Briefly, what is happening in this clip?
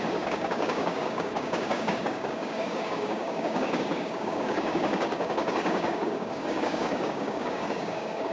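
CSX coal train's hopper cars rolling past at speed at close range: a loud, steady rumble and rattle of steel wheels on the rails, with repeated clacks as the wheels cross the rail joints and a steady ringing tone underneath.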